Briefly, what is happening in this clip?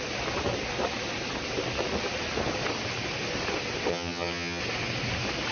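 Wind buffeting the microphone on the deck of a moving boat.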